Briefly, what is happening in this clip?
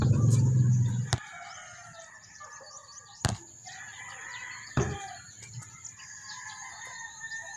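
A basketball bouncing on an outdoor concrete court, sharp bounces at uneven intervals, with birds chirping and calling in the background.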